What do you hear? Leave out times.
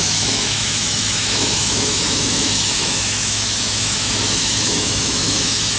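Compressed-air gravity-feed spray gun hissing steadily as it sprays paint, with a low steady hum underneath.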